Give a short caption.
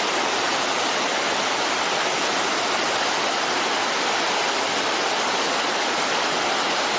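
Mountain stream rushing over boulders in a small cascade: a steady, loud, unbroken rush of white water close by.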